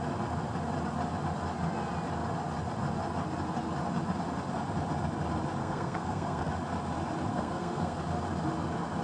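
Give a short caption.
Used-oil stove burner running with a blue flame, making a loud, steady rushing noise.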